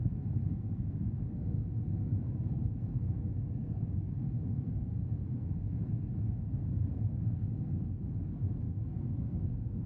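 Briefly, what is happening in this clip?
Airbus A321 cabin noise heard from a window seat over the wing on approach: a steady low roar of the engines and rushing air, with a faint steady hum above it.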